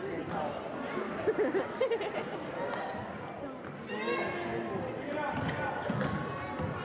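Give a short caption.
Basketball bouncing on a hardwood gym floor amid spectators' voices and shouts echoing in the hall.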